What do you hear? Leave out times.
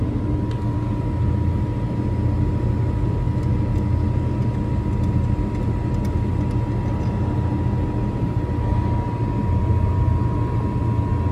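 Refrigeration unit of a 1000 W handheld fiber laser welder's built-in water chiller running, compressor and condenser fan together: a steady low hum with a thin, steady high tone above it.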